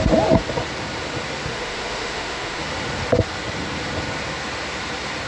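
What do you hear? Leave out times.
Steady hiss of an open audio channel.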